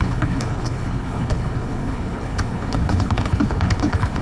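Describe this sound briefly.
Typing on a computer keyboard.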